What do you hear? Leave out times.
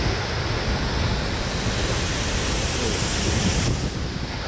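Steady roar of Seljalandsfoss waterfall's falling water close by, with wind buffeting the microphone.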